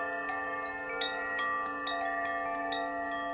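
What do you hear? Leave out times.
Wind chimes ringing: irregular, overlapping strikes of several tuned tones, each ringing on for a long time.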